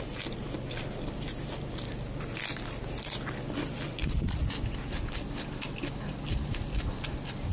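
Close-up eating by hand: chewing and crunching, with scattered clicks and scrapes of fingers working rice and sambal in a takeaway food box. There is a louder low thump about four seconds in.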